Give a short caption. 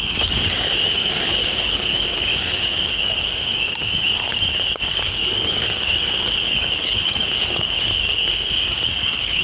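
Wood campfire crackling under steaks on a wire grill grate, with scattered small pops. Behind it runs a steady high-pitched frog chorus from the pond, a continuous trill that never lets up.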